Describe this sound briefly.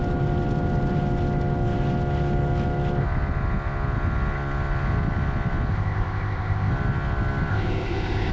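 Boat's outboard motor running steadily under way.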